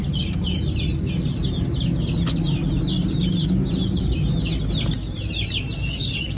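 Young chicks peeping constantly: many short, high cheeps that fall in pitch, several a second, over a steady low rumble.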